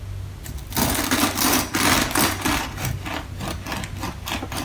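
Serrated bread knife sawing back and forth through a crusty sourdough loaf. It starts about a second in as a quick, even run of rasping strokes, about three a second.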